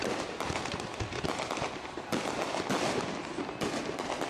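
Aerial fireworks display: a rapid, continuous string of shell bursts and crackling, with deeper booms every second or so.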